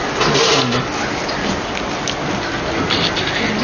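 Polished gemstone cabochons clicking and clattering against one another as a hand sifts through a tray of them, in two flurries, about half a second in and again just after three seconds, over a steady background hiss.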